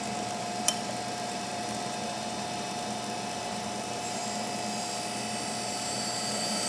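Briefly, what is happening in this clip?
Grinding wheel sharpening the teeth of a milling cutter one at a time over a steady motor whine.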